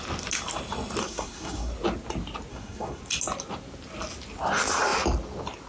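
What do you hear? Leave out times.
Close-miked chewing and wet mouth sounds of a person eating rice and roast chicken by hand, with crisp crunches as he bites into raw cucumber.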